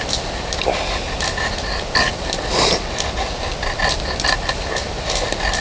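Convex-ground knife blade shaving feather-stick curls off a dry poplar stick: a series of short, faint scraping strokes of steel slicing through wood, with a small sharp click near the start.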